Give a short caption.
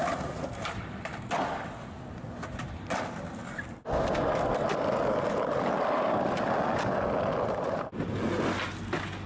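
Skateboard on Better Skateboarding wheels rolling over concrete, with sharp clacks of tricks being popped and landed and trucks grinding on concrete curb edges, across several separate takes.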